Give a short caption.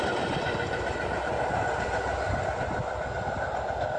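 A diesel locomotive running light passes at speed.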